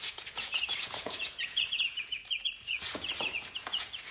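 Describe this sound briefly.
A brood of 11-day-old chicks peeping continuously, many short falling peeps overlapping, while they scratch and peck through wood shavings.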